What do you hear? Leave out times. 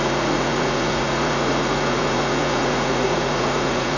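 Steady hiss with a constant low hum from a film clip's soundtrack played over the hall's loudspeakers.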